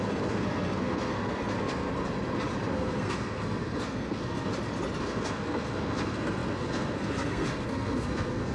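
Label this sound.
freight train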